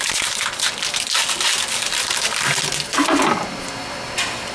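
A trading-card pack's wrapper being torn open and crinkled by hand, a busy crackling that stops about three seconds in.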